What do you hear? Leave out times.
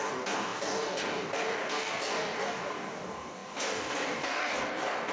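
Laser marking machine engraving a wood-plastic composite board.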